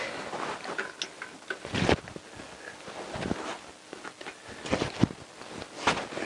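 Hand tools on the engine mounting bolts of a Honda CBR1000F: a socket, ratchet and torque wrench clinking and clicking against metal as a 14 mm nut is tightened. Sharp metal clicks come about one and a half seconds in, then twice more near the end.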